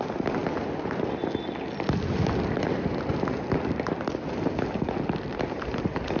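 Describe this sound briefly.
Many firecrackers and aerial fireworks going off at once: a dense run of sharp bangs and crackles at uneven intervals.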